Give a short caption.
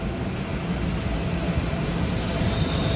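A train rolling into or through the station, its low rumble growing louder.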